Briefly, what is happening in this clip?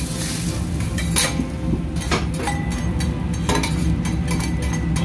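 Metal teppanyaki spatula and knife tapping and scraping on a steel griddle as steak pieces are cut and moved.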